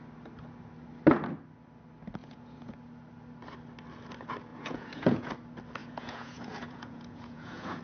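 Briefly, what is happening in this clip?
Cardboard box being handled and opened.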